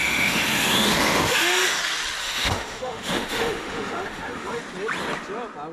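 Arrma Kraton 6S RC truck's electric motor whining up in pitch as it accelerates, with a rush of tyres spinning on icy pavement, then a single knock a little before three seconds in.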